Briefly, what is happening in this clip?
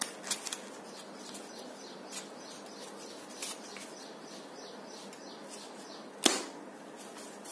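Origami paper being handled and folded by hand: scattered crisp crackles and taps.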